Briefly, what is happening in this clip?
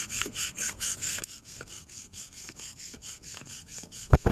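Bow drill spinning a wooden spindle in a chaga hearth.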